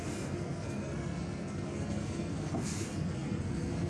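Bus interior while driving: steady low engine and road rumble heard by the front doors, with a short hiss near the middle.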